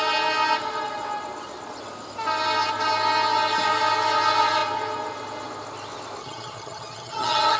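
Diesel locomotive's multi-tone air horn sounding in three long blasts: one that stops about half a second in, one of about two seconds, and one that starts near the end and holds on. Under and between the blasts the locomotive's diesel engine runs with a steady low drone as the train approaches.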